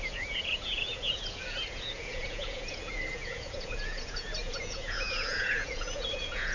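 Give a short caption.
Black grouse lekking.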